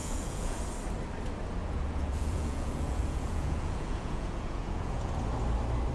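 City street traffic: vehicle engines with a steady low rumble, and a higher hiss that swells twice as vehicles pass.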